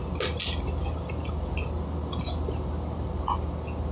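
A person biting into and chewing a large burger: faint, scattered wet mouth clicks and squishes.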